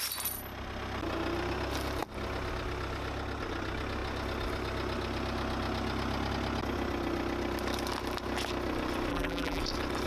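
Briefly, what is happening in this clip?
A car tyre rolling over a plastic wall clock, crushing it: the glass face cracks and shatters and the plastic rim snaps, in several takes. Through the latter part there is a steadier running sound from the car.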